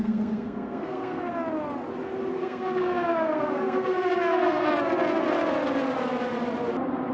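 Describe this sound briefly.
IndyCar 2.2-litre twin-turbo V6 engines at racing speed.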